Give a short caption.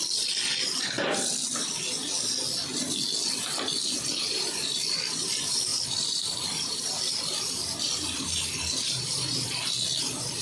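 Tap water running steadily and splashing over a plastic baby bottle and its parts as they are rinsed by hand in a stainless steel sink.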